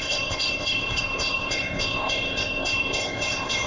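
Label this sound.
crossing bell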